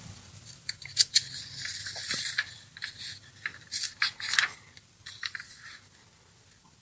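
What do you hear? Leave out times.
Glossy catalog pages being turned and handled: faint, crisp paper rustles and flicks.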